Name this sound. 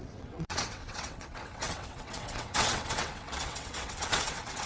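shopping cart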